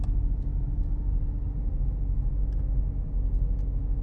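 Steady low rumble of a Volkswagen Virtus's 1.0 TSI three-cylinder turbo petrol engine and tyres, heard inside the cabin while rolling at low speed, with a faint steady drone and no revving.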